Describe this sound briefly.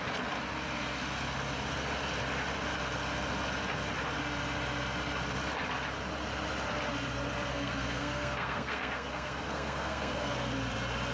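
Caterpillar 312 hydraulic excavator working: its diesel engine runs steadily under load, with a pitched hydraulic whine that bends up and down as the boom and arm move. A few sharp clanks from the bucket and linkage come through.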